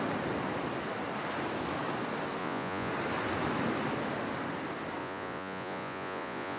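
Small Black Sea waves washing up onto a sandy beach: a steady rush of surf that swells a little around the middle and eases off after.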